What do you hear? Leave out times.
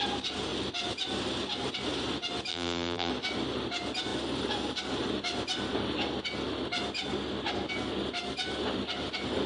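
Wheat thresher driven by a 50 HP tractor running steadily under load: a loud, constant mechanical clatter with a dense rapid rattle, while threshed grain falls from the spout onto a tarpaulin.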